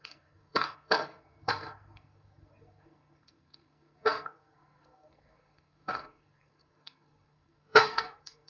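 Pieces of coconut clattering against a stainless-steel bowl as they are handled and dropped in: about eight sharp knocks at uneven intervals, the loudest near the end.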